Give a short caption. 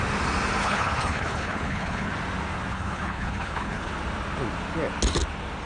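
Road traffic.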